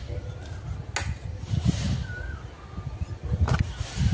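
A single sharp click about a second in, as the supply switch is turned on, over low rumbling handling noise.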